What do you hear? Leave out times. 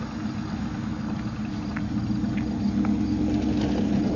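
Truck engine running with a steady low drone, growing steadily louder as it approaches.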